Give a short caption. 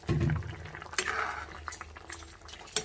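Fish curry simmering and bubbling in a metal kadai while a steel ladle stirs it, with sharp clicks now and then as the ladle touches the pan.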